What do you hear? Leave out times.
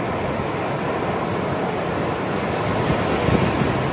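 Caspian Sea surf.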